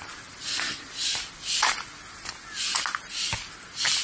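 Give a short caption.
Footsteps climbing gritty concrete steps.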